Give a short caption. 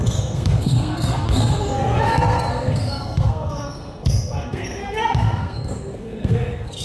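Basketball bouncing on a hardwood gym floor during play, a series of sharp knocks, mixed with players' shouts echoing in a large sports hall.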